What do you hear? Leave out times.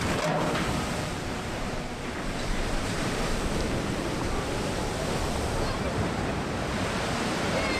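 Rushing, crashing water from a ship's side launch: the hull has dropped sideways into the canal, and the displaced wave surges across the basin and washes over the quayside. The noise is dense and steady.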